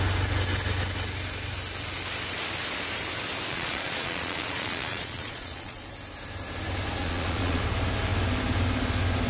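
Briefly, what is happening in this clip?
Diesel-engine-driven screw vacuum pump skid running under test, its Isuzu 6HH1 six-cylinder diesel and the pump giving a steady low drone.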